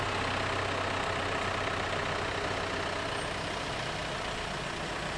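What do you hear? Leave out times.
Steady street traffic noise with a constant low hum.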